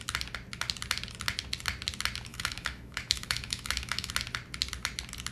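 Fast typing on a gasket-mounted Retro 66 custom mechanical keyboard with KTT Rose switches: a dense, even run of key clacks with a brief pause about two and a half seconds in. The spacebar strokes among them are, to the builder, suffering from a case mounting point right underneath the spacebar.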